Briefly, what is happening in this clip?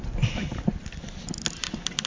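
Wind buffeting a body-worn camera microphone, with sea water washing against the jetty rocks.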